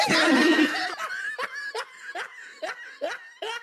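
A person laughing hard: a loud burst of laughter at first, then a run of short, breathy laugh pulses about two to three a second that grow fainter.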